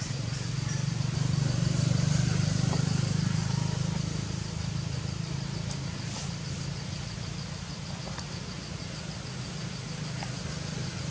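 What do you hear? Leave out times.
Outdoor ambience.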